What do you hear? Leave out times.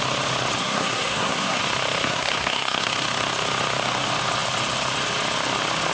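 Harvard Mk.4's Pratt & Whitney R-1340 Wasp nine-cylinder radial engine starting.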